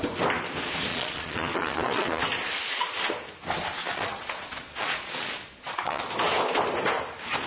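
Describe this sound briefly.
Thin sheet-metal absorber plate being slid and flexed into place beneath copper tubing on foil-faced insulation board: irregular scraping and wobbling of the sheet, with knocks.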